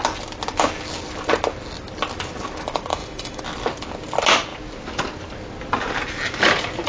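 Small parts package crinkling and rustling as it is worked open by hand, in a run of scattered crackles with one sharper snap about four and a half seconds in.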